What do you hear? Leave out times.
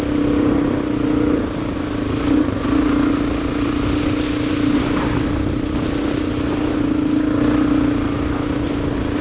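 A vehicle engine running at a steady speed while driving off-road, with a few brief knocks and rattles.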